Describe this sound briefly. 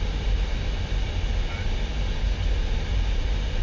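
Steady flight-deck noise of an Airbus A320 on final approach: an even rush of air with a deep, fluttering low rumble and faint steady higher tones, unchanging throughout.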